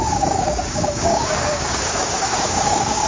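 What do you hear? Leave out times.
Wind rushing over the microphone and skis hissing and scraping on packed snow during a downhill run: a steady, even noise with no breaks.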